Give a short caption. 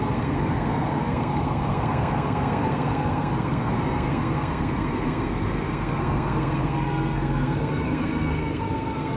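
London bus engine idling steadily while parked, a constant low hum with no change in speed.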